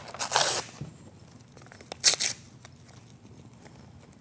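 Brown paper being handled and torn while making a papier-mâché mask: two short rustling tears, one just under a second in and one a little after two seconds, then faint handling sounds.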